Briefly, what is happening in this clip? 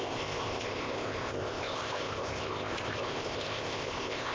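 Steady rush of flowing river water.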